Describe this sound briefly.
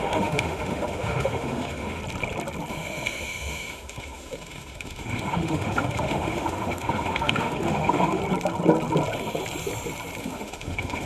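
Scuba diver breathing through a regulator underwater.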